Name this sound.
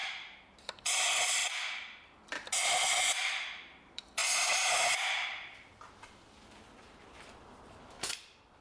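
air blow gun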